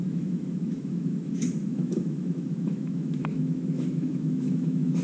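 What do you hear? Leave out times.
A steady low rumble with a few light clicks and taps.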